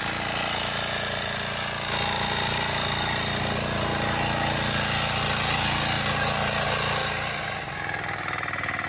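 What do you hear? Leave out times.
12 HP Kama single-cylinder diesel engine of a power weeder running steadily while its rotary tines till the soil.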